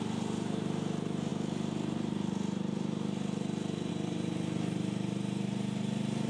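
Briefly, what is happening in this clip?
The 10 hp Briggs & Stratton single-cylinder engine of a 1980 Montgomery Ward lawn tractor running steadily as the tractor drives.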